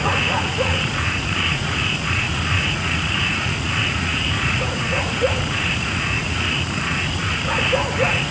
MaoPuKeng Wetland Park, Puli Township - Frogs chirping
Frogs chirping, Insects sounds, Wetland, Dogs barking
Zoom H2n MS+ XY